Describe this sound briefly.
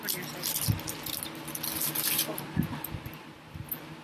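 Clear plastic pastry wrapper crinkling in short crackly bursts as it is handled.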